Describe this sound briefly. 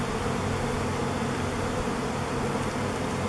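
A honeybee swarm in flight: the steady, dense buzzing drone of a mass of bees in the air as the colony swarms from its hive.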